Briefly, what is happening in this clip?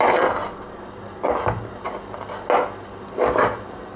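Chef's knife chopping hazelnuts on a wooden cutting board.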